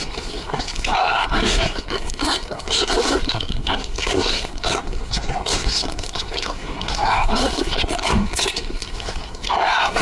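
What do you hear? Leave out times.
A person biting and chewing braised pig's trotters: a continuous run of wet mouth clicks and smacks.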